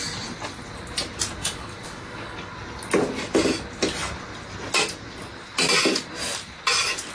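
A metal spoon clinking and scraping against a steel plate while eating: scattered sharp clinks, several of them in the second half.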